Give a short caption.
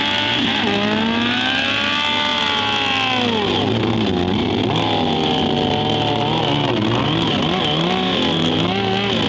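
A four-cylinder motorcycle engine revving up and down again and again as the bike spins circles on grass.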